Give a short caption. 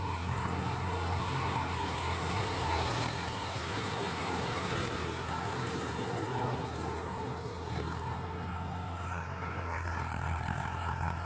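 Al-Ghazi tractor's diesel engine running steadily as it pulls a tine cultivator through dry soil.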